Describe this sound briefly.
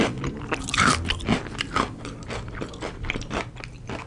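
Close-miked mouth sounds of chewing and crunching a bite of breaded fried chicken.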